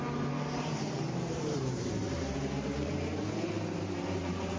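Several Super FJ formula race cars' engines running hard on track, overlapping; their pitch drops about two seconds in as they pass or lift off, leaving a strong low engine drone.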